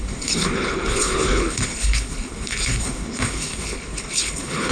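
Knitting needles clicking faintly against each other as stitches are worked, with the soft rub of wool yarn; a few sharper clicks stand out, the loudest about two seconds in and near the end.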